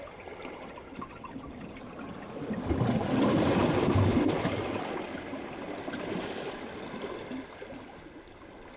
Port Charles, Waikato, New Zealand - Port Charles Ocean Rocks, New Zealand
Ocean waves going through rocks close to the coast of Stony Bay. You can also hear the cicadas from the mountain close by.
Recorded with ZoomH4 in stereo.